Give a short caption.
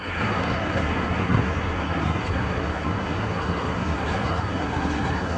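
Diesel locomotive and passenger coaches rolling slowly, heard from on board.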